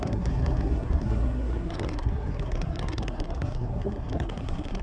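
City bus in motion, heard from inside: a steady low engine and road rumble with a faint steady hum, and frequent short clicks and rattles.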